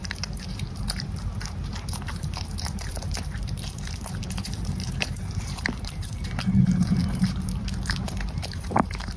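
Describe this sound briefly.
Pomeranian puppy gnawing and biting on a corn cob: a steady run of small, quick clicks and crunches of teeth on the kernels.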